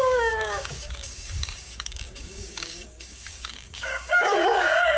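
A rooster crowing: one long call falls in pitch and ends about a second in, and another crow starts near the end. In between, faint hissing from a Rust-Oleum 2X aerosol spray-paint can in short, quick bursts.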